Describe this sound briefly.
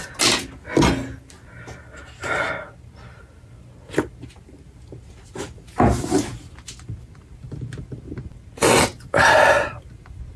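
A man breathing hard, gasping and blowing out sharp breaths in short irregular bursts, reacting to the burn of extremely hot pepper jerky. A few knocks and a sharp click come from his paper cup and metal spoon.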